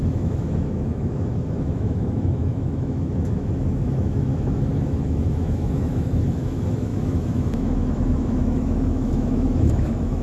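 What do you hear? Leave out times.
Steady low rumble of a car's engine and tyres on the road, heard from inside the cabin while driving.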